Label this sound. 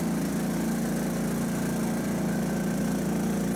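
vehicle engine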